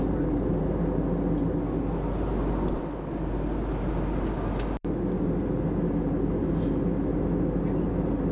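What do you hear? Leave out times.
Steady cabin drone of an Airbus A320-family jet airliner in flight.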